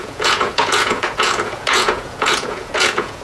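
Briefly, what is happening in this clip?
Honda GCV160 recoil starter being worked by hand during reassembly.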